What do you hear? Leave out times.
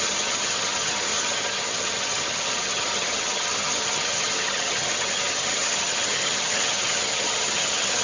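Badger Renegade Velocity airbrush spraying paint.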